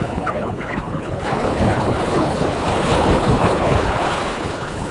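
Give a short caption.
Ocean surf washing onto a beach, with wind buffeting the microphone.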